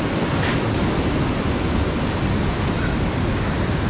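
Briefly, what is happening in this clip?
Steady rush of surf breaking on the beach, mixed with wind rumbling on the microphone.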